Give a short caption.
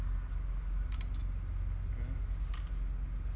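Steel snow-chain links clinking and jangling as the chains are handled, a few separate metallic clinks over a steady low rumble.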